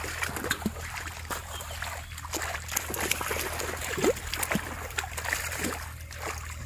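Splashing and trickling of shallow muddy water as hands and feet move through a flooded rice paddy and fish are handled, with many short irregular splashes.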